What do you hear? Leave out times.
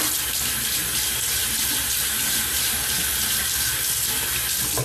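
Bathroom sink tap running steadily while the face is rinsed under it after the first pass of a wet shave.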